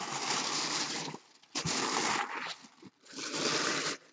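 Red tissue paper rustling as it is pulled open by hand, in three long crinkling bursts, with a short sharp tap near the end.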